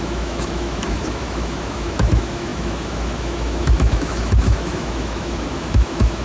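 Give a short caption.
Mouth sounds of someone chewing cornstarch: soft crunches and clicks in four short clusters.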